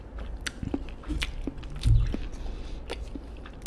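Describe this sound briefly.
Close-miked chewing of a mouthful of kimchi: many sharp, wet mouth clicks and crunches.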